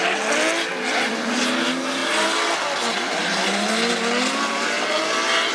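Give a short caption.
Drift cars' engines revving up and down hard, with tyres squealing and skidding as two cars slide sideways in tandem through a corner in clouds of tyre smoke.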